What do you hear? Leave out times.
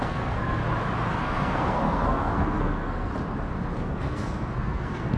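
Street traffic.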